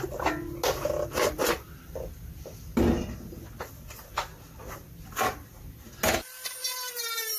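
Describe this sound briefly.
Hard plastic clicks and knocks from handling a cordless chainsaw and its battery.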